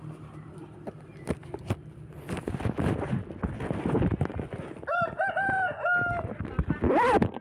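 Rooster crowing once, loud, about four and a half seconds in: one long crow held in several steady pitched segments, with a shorter rising-and-falling call just after it. Before the crow there are scattered knocks and rustling.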